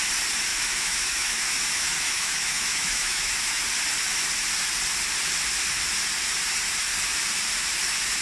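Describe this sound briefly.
Artificial waterfall: water pouring down over rock faces and spattering onto the rocks below, a steady rushing hiss.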